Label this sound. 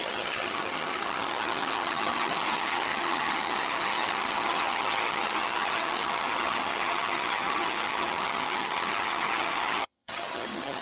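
stream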